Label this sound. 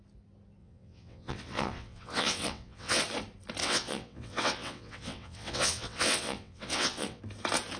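slime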